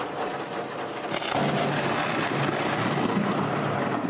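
Thunder rumbling and crackling continuously, growing louder about one and a half seconds in.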